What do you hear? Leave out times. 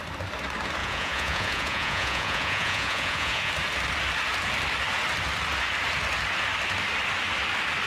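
HO scale model freight train rolling on sectional track, behind a Norfolk Southern ES44AC model locomotive.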